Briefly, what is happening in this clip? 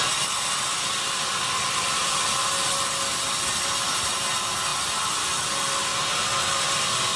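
Band sawmill running, its blade cutting into a teak log.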